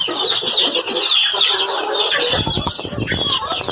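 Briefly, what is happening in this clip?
Flock of native chickens clucking while feeding on vegetable leaves, over a dense, constant high peeping from many chicks.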